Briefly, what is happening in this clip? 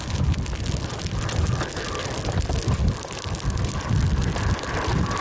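Strong wind buffeting the camera's microphone in uneven gusts, under a dense, steady crackle.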